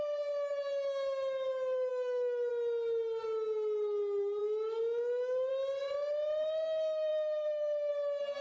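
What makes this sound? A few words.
tornado siren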